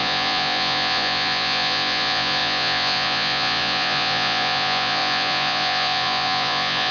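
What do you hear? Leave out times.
Sawmill log band saw running and cutting as a log is fed through on its carriage: a steady hiss with a constant whine.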